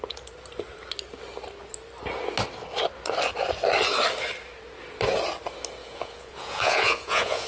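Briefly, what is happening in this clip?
Close-up eating sounds from grape Fruche, a soft jelly-like milk dessert: wet, irregular mouth and chewing noises as spoonfuls are eaten.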